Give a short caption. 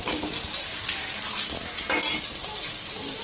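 Boiled eggs and sliced onions frying in hot oil in pans on a gas stove, sizzling and crackling throughout.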